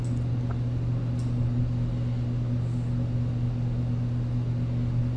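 Steady low hum of background room or equipment noise, with a few faint clicks.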